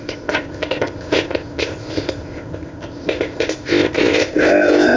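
Rubber bicycle tyre being forced onto its rim by hand: scattered creaks, slaps and clicks of rubber on the rim. Near the end comes a louder pitched sound lasting about a second that drops in pitch as it stops.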